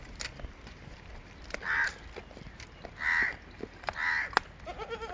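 Goats bleating: three short, high-pitched bleats in quick succession and then a lower one. Dry twigs crackle and snap throughout as the goats browse a pile of cut branches.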